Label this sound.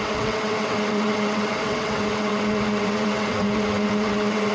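blender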